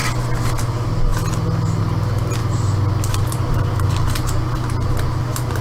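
Trading card handled and slid into a soft plastic penny sleeve: scattered light clicks and crinkles of thin plastic.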